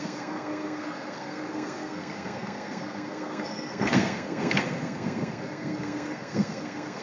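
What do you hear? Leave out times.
Hong Kong double-decker tram running along its rails, heard on board.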